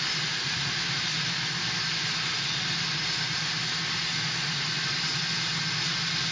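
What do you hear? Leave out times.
Private jet's twin rear-mounted turbofan engines running at taxi idle: a steady roar with a high whine, growing slightly louder as the jet draws near and stops. Heard from inside a vehicle on the ramp.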